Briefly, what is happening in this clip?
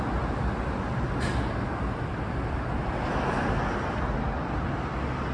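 Street traffic.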